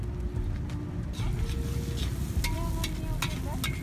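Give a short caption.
A metal spatula stirring and scraping shredded cabbage and chili paste around a wok, over a steady frying sizzle.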